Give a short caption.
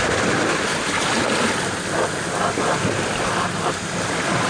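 Wind gusting across the microphone, with small waves lapping around the boat underneath.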